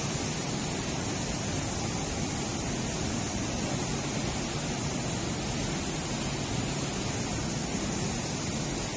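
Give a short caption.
River water rushing through a rocky gorge: a steady, even rush with a constant high hiss above it.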